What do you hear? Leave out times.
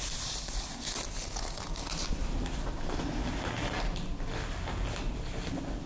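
Fresh sage leaves handled close to the microphone, rubbed and crinkled between the fingers with many small crackles and rustles.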